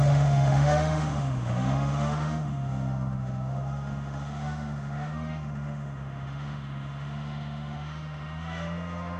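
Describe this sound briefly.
Engine and propeller of a large-scale RC biplane in flight.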